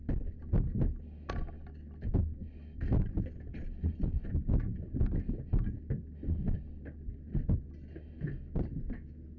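Muffled, irregular low thumps and knocks, a few a second, over a steady low hum: gear knocking and rubbing against a firefighter's helmet-mounted camera as he moves and works.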